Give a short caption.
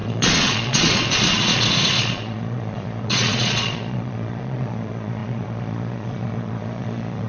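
Loaded barbell clanking.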